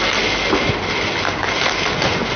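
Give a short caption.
Clear plastic shrink-wrap on a cardboard box being cut, torn and peeled away: irregular crinkling and crackling with scattered sharp clicks.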